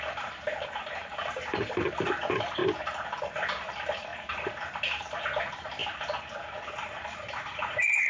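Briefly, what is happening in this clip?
Cucak ijo (greater green leafbird) calling.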